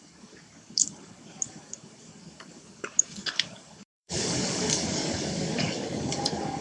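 Macaque biting and chewing a corn cob: faint, scattered small clicks and wet chewing sounds. About four seconds in the sound cuts out for a moment and returns with a louder, steady background hiss.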